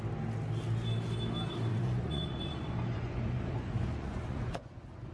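A vehicle engine running with a steady low hum, which cuts off abruptly about four seconds in. Then come two sharp chops of a cleaver on a wooden chopping block, about two-thirds of a second apart.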